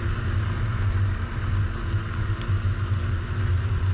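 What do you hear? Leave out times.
Snowmobile engine running steadily under way, its pitch drifting gently up and down as the throttle eases and opens, over a low rumble.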